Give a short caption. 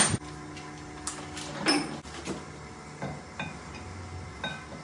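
Steel tooling knocking and clanking against a manual lathe's tool post and carriage as a long boring bar is set by hand.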